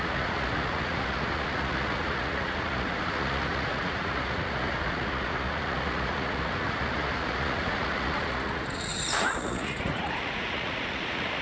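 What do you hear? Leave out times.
Bixler RC plane in flight, heard from its onboard camera: a steady, loud rush of airflow over the microphone mixed with the electric motor and propeller running.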